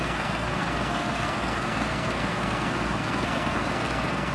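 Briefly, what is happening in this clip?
Small single-cylinder gas engine of about 6.5 horsepower running steadily, driving the eccentric counterweights that shake a topsoil screen, with the loader tractor's engine running alongside.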